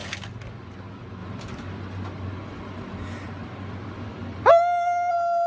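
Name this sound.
scream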